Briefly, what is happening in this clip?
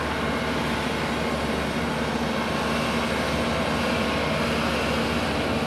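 Steady drone of the passing Uraga-class minesweeper tender Bungo's diesel machinery, a low hum over a broad wash of noise, slowly growing louder as the ship comes abeam.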